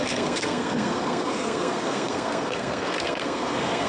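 Steady background noise with a few light clicks near the start and a couple more about three seconds in.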